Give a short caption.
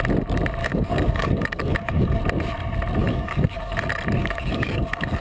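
Rolling noise of a 36-inch Coker unicycle tyre on a dirt-and-gravel trail, a dense crunching and rattling heard through a camera mounted on the unicycle.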